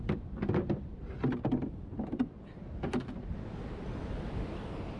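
Knocks, scrapes and squeaks of a plastic cooler box being handled on rock. About three seconds in these give way to a steady rush of wind on the microphone with surf.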